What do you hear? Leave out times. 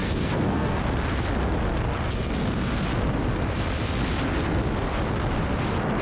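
Heavy wind rushing over the microphone of a 2020 Yamaha MT-07 riding at speed, with the bike's 689 cc parallel-twin engine running underneath. Later on the engine note rises in a few sweeps as it accelerates.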